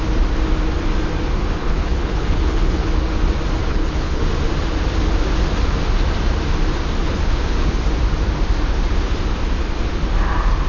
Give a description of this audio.
It's 5am. Bees are in the nasturtiums just to the left of the open door, a muntjac calls on the hillside: he is a third of a mile away and 500ft higher, crows and pigeons make up the dawn chorus for this time of the year. MixPre 6 II with 2 x Sennheiser MKH 8020s.